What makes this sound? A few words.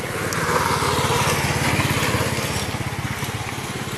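motorcycle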